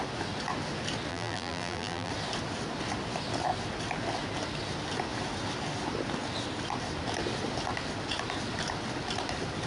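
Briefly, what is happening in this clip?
West Highland White Terrier eating blueberry yoghurt: a steady run of small licking and smacking clicks.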